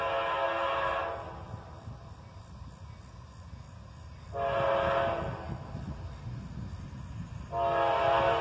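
Air horn of an approaching CSX freight train's lead GE AC44CW locomotive blowing a multi-note chord: a long blast ending under one and a half seconds in, a short blast about four and a half seconds in, then another long blast starting near the end. The long–short–long run is the grade-crossing warning pattern. A low rumble of the approaching train runs underneath.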